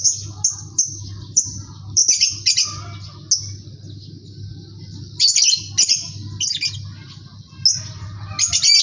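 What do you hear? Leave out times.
A colony of caged lovebirds chattering: shrill, sharp chirps in runs of quick repeated notes and dense clusters.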